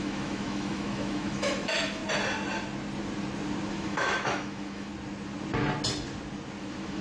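Metal pots, a steel bowl and utensils clanking and clattering on a stovetop, in three sharp bursts about one and a half, three and a half and five and a half seconds in. A steady low hum runs underneath.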